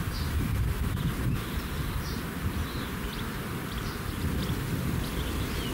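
Birds chirping in short scattered calls over a low, gusty wind rumble on the microphone.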